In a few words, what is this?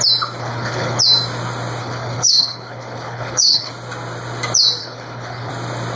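parrot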